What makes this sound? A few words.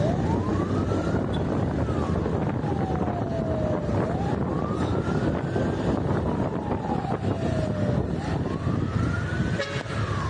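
siren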